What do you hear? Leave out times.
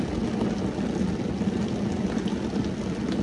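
Steady rain falling on a car's windscreen and roof, heard from inside the car: a dense, even patter over a low steady rumble, with a few sharper drop ticks now and then.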